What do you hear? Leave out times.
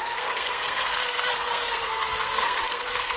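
Electric ECO Expert class RC racing boats running at speed on the water: a steady high motor whine over a constant hiss.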